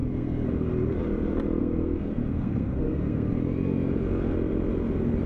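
Honda CRF250 Rally's single-cylinder engine running at low riding speed under wind and road noise, easing off briefly about halfway and then picking up again.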